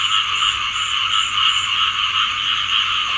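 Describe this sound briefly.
A dense chorus of frogs calling steadily.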